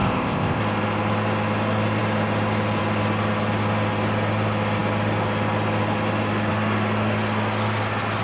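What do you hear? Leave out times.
John Deere 8100 tractor's six-cylinder diesel running steadily under load, driving a John Deere 946 rotary disc mower-conditioner that is cutting hay.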